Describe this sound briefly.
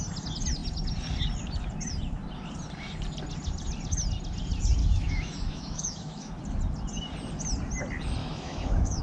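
Several birds chirping and singing in quick short falling notes, over a low uneven rumble.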